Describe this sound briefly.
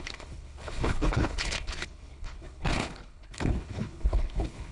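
Car rear hatch and side door being opened, with a string of thunks and clicks from the latch, the door and gear being handled in the car.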